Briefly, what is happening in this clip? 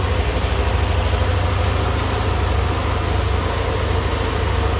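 Yamaha Aerox 155 scooter's single-cylinder engine idling steadily.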